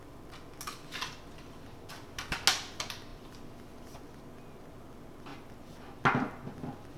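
Steelbook disc case being handled over a wooden table: scattered light clicks and taps between about one and three seconds in, and a single knock about six seconds in.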